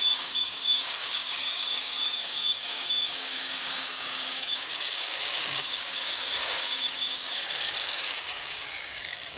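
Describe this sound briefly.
Electric angle grinder running with an abrasive disc against the steel of a 20 lb propane tank, a steady high whine under a harsh grinding hiss.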